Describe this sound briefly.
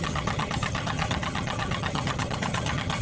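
John Deere 60's two-cylinder engine working hard while pulling a weight-transfer sled, its exhaust a steady, rapid, even popping.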